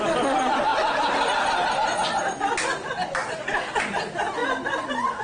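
Audience laughing, many voices overlapping, with a few sharp clicks among it.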